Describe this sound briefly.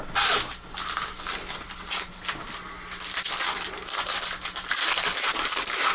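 Two sharp knocks.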